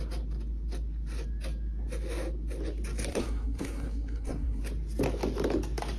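A cat nosing at a clear plastic pastry clamshell, giving irregular crinkles and light clicks of the plastic. The sharpest click comes about halfway through, and a short cluster of louder crinkles follows near the end.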